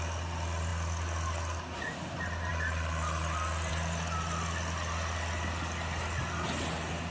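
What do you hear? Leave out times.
Tractor diesel engine running steadily under load.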